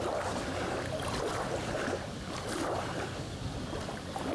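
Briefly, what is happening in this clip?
Wind and small waves lapping at a reedy lake shore.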